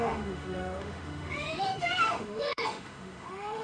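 Children's voices calling and chattering, high-pitched, over a low steady hum, with a brief cut-out in the sound a little under three seconds in.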